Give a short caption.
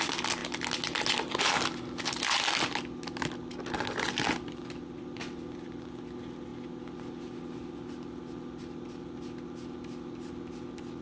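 Plastic wrapper of a baseball card pack being torn open and crinkled.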